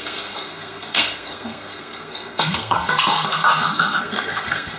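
A sharp click about a second in, then white wine (Weißburgunder) gurgling as it is poured from a glass bottle into a glass for about two seconds.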